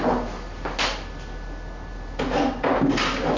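Handling noise from an aesthetic-medicine machine's plastic cabinet as its storage is rummaged for a probe head: scattered clicks and knocks, a sharp click about a second in, a quiet stretch, then a cluster of knocks about two and a half seconds in.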